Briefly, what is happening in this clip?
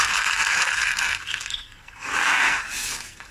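Plastic bird-feed bag crinkling and rustling as it is handled, in several separate bursts.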